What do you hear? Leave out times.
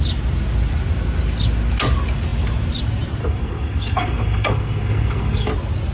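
Scattered metal clinks and clicks of tools and hitch hardware being worked by hand on a compact tractor's rear hitch.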